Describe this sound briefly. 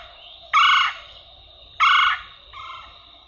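Red-bellied woodpecker calling in a recording.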